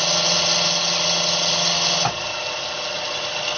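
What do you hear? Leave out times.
Myford ML7 lathe running under power with a steady high whine.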